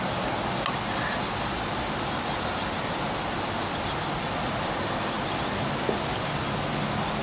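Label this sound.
insects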